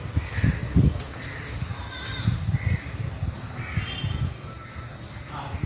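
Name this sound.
horn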